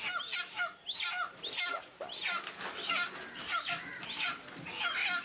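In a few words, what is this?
chicken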